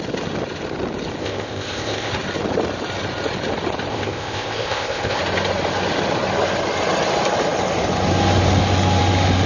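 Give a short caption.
Kubota DC70 combine harvester's diesel engine and threshing machinery running steadily as it cuts rice.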